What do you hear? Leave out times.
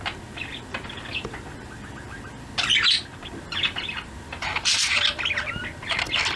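Pet budgerigars chirping and trilling in quick, irregular high-pitched bursts, several birds calling over one another.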